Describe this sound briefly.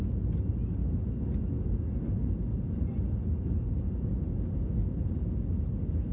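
Airbus A320 jet engines and airflow, a steady low rumble with no change in pitch.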